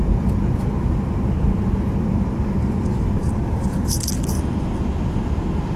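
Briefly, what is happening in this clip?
Steady cabin hum of an airliner waiting on the ground, its engines and air conditioning running.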